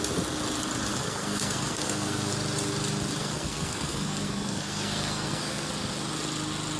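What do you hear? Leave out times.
Gas walk-behind push mower's engine running steadily while it is pushed across the lawn cutting grass, heard from a distance.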